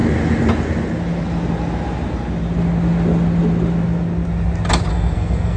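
Class 56 diesel locomotive's 3250 hp Ruston Paxman engine running under way, a steady low engine note settling in about half a second in. A single sharp click sounds about four and a half seconds in.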